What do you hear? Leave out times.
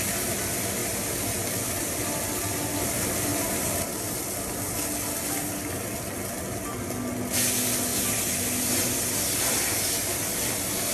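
Wagyu skirt steak searing on a ripping hot griddle pan.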